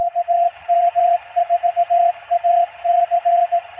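Morse code tone near 700 Hz, keyed quickly in dots and dashes over a band of radio static hiss. The dots and dashes spell the call sign KM4ACK: K, M, 4, A and C fall inside, and the final K begins at the very end.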